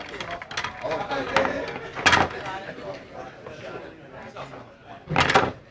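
Pool balls clacking together as they are gathered into a triangle rack, with two loud knocks, one a little over one and a half seconds in and a longer one near the end.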